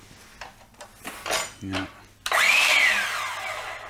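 DeWalt DCS365 7.5-inch cordless mitre saw triggered once without cutting: the motor and blade whine up suddenly, then wind down with a falling pitch over about a second and a half.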